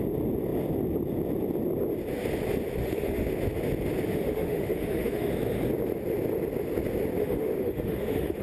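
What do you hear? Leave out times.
Loud, steady rumble of wind rushing over an action camera's microphone as the skier runs downhill at speed.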